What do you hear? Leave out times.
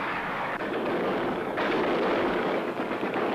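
Machine-gun fire from an aircraft's guns over the roar of aircraft engines. A steady roar fills the first part.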